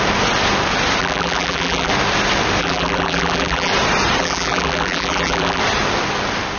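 Steady static hiss, an even rushing noise with no tones or rhythm in it, fading away near the end.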